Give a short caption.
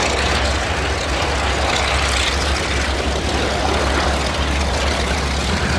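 Le Rhône rotary engine of a Bristol M1C monoplane in flight, a steady propeller-driven drone whose pitch slowly falls as the aircraft passes.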